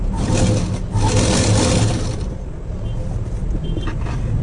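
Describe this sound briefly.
Cloth rustling and sliding as pieces of a blouse are handled and folded on the table.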